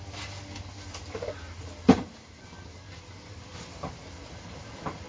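Kitchen handling sounds at the stove: one sharp knock about two seconds in, then a few lighter clicks, over a low steady hum.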